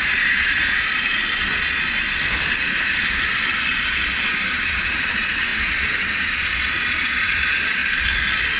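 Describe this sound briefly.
Cliff railway car running down its steep track: a steady, fairly loud rolling whir and rattle from the car and its rails.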